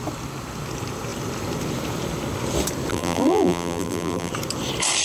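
A person eating noodle soup: a short hummed "mm" about two-thirds of the way in, then a loud, brief slurp near the end, over a steady rushing background noise.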